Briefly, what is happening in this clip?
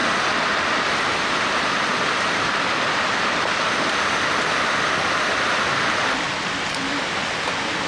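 A steady hiss of a portable gas stove with a pot of soup at the boil.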